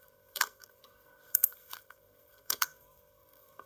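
Three Star size-1000 plastic spinning reel being handled: a run of about six sharp plastic clicks, some in quick pairs, the loudest about half a second in, as its wire bail and crank handle are worked.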